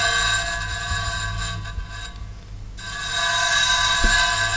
Sound effects > Other
Bowing metal newspaper holder with cello bow 7
Bowing the newspaper holder outside our apartment door. It's very resonant and creepy.